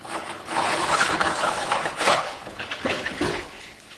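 Plywood riser piece being handled and marked against a stair: a scratchy scraping for about two seconds, then a couple of light knocks.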